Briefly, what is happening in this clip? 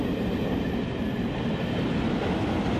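Class 50 diesel-electric locomotive 50008, with its English Electric 16-cylinder engine, departing under power and approaching, with a steady deep engine note and a faint high whine that rises slowly in pitch.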